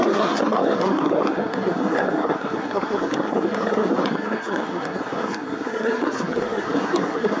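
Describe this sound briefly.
A huge flock of snow geese calling all at once as the birds take off and fly.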